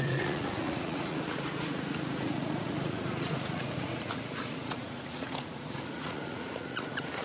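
Long-tailed macaques moving over dirt and dry leaves: soft scuffs and clicks over a steady hiss, with two short high squeaks about six and a half seconds in.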